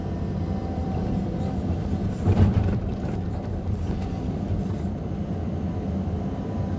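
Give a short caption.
Caterpillar 320D2 hydraulic excavator's diesel engine running steadily under working load, heard from inside the cab. A few short knocks come from the bucket working the loose soil.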